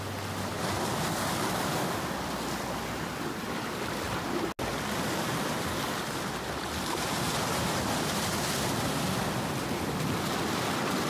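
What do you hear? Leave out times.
Sea waves washing in and breaking over rocks along the shore.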